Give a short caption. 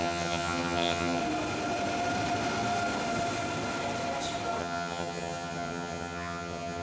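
ICE 3M high-speed electric train pulling out past the platform: the rolling noise of its cars with a steady whine at several fixed pitches from its electric drive, and occasional faint clicks from the wheels.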